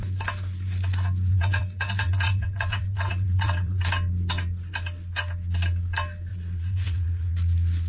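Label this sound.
metal clinking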